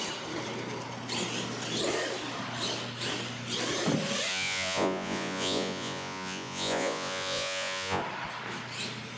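Radio-controlled monster truck driving on a concrete floor, its motor and tyres rising and falling in pitch as it speeds up, slows and turns. A single sharp knock comes about seven and a half seconds in.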